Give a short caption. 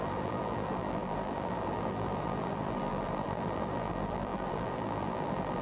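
Passenger ferry's engine running steadily while under way: a loud constant drone with a low rumble and a steady high hum over it.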